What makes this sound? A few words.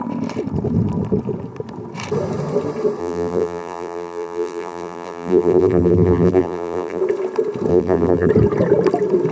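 scuba bubbles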